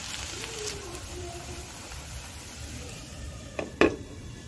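Semolina-and-vegetable batter sizzling in hot oil in a metal pan, a steady hiss. About four seconds in, a lid is set down on the pan with two quick clicks.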